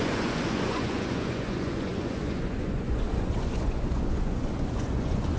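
Ocean surf washing up and around on a sandy beach, with wind rumbling on the microphone that grows stronger about halfway through.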